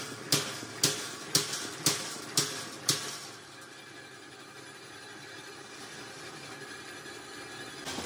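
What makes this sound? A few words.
punch press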